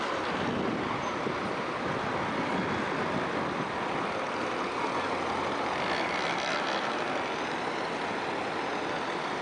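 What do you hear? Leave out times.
Steady city traffic noise.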